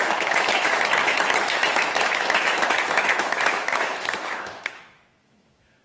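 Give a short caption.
Theatre audience applauding steadily, a dense patter of many hands clapping.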